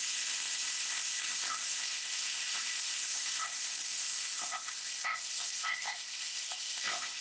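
Diced onions and curry powder sizzling in a hot cast-iron skillet, stirred with a spatula that scrapes across the pan now and then, loudest about four and a half and five and a half seconds in.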